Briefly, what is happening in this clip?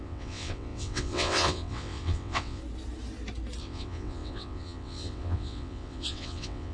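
Light clicks and rustles of small plastic RC car parts being handled.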